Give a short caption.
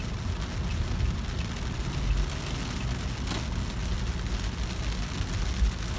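Car driving in rain, heard from inside the cabin: a steady low rumble of the road and engine under a hiss of rain on the car, with a few sharper ticks of drops striking the windshield.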